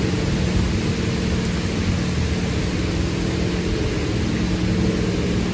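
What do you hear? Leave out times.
A steady low mechanical hum of several held tones over a light hiss.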